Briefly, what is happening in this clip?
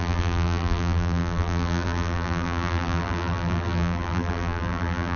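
Road traffic noise.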